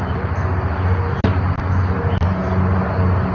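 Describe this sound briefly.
Backyard ambience.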